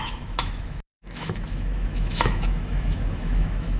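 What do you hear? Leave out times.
Chef's knife chopping onion on a wooden cutting board: irregular sharp knocks as the blade meets the board, over a steady low hum.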